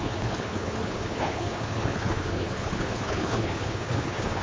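A machine running, heard as a loud steady hiss over a low, even hum.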